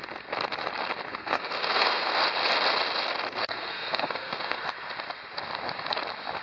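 Road noise from a moving car, heard from inside: a steady crackling hiss, loudest about one and a half to two and a half seconds in.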